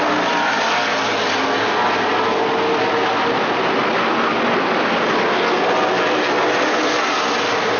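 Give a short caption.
Stock car engines running on the track, a loud, steady drone of many engines with no single car passing out of it.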